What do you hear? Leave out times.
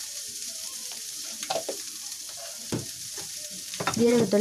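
Chopped onion, green chilli and turmeric sizzling steadily in oil in an aluminium kadai.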